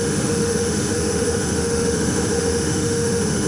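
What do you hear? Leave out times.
Common-rail diesel pump test bench running a Bosch CP3 high-pressure fuel pump.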